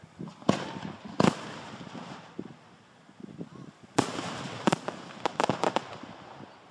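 Display fireworks (aerial shells and cakes) bursting overhead: two loud booms about a second apart, a third about three seconds later, then a quick run of sharp reports, each trailing off in a rumbling echo.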